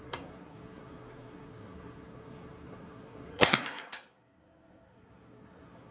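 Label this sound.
rifle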